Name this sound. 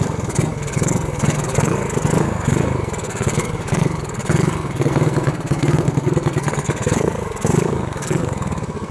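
motorcycle engine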